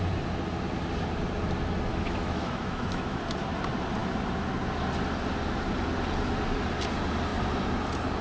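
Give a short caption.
Steady engine hum and road noise inside a moving car's cabin.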